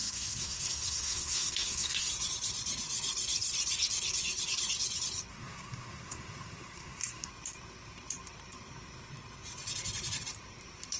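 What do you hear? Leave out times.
A stiff bristle brush scrubbing a rusty knife blade under a thin stream of tap water in a sink. The scrubbing comes in three spells.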